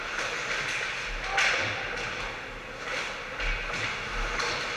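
Ice hockey game sounds echoing in a large arena: skates scraping on the ice under a steady wash of noise, with one sharp clack from stick and puck about one and a half seconds in.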